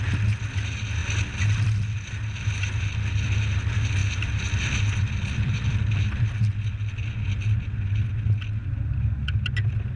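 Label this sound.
car engine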